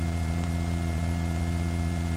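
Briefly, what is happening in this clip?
Steady drone of a helicopter heard from on board: a constant low hum with several steady higher tones over it, unchanging throughout.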